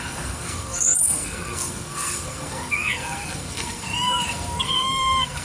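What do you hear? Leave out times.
Young macaques giving short, mewing coo calls that bend up and down in pitch.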